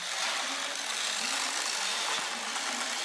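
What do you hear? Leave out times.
Toy RC drift cars' small electric motors and gears whirring as their tires skid across a tiled floor.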